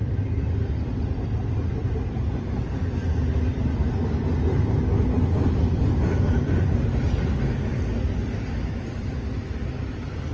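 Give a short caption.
BNSF intermodal freight train's double-stack container well cars and trailer-carrying flatcars rolling past.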